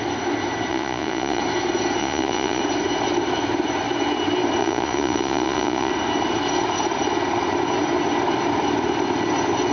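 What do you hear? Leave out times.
Sikorsky S-64 Skycrane helicopter hovering: its rotor gives a steady, loud drone, and its twin turbine engines add a high, steady whine.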